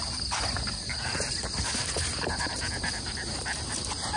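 Steady high-pitched chorus of insects, with a few scattered light clicks and rustles.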